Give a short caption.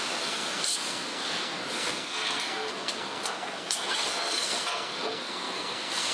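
Assembly-line noise: hand-held pneumatic tools rattling in short runs as bolts are driven, over a continuous factory din.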